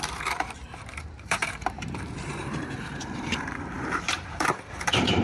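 Skateboard wheels rolling over concrete, with several sharp clacks and clicks along the way and a louder stretch of rolling about four and a half seconds in.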